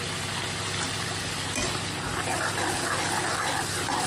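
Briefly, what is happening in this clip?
Chopped onions and ground onion-garlic-ginger paste sizzling in hot oil in a steel kadhai, frying until pink for a chole masala base.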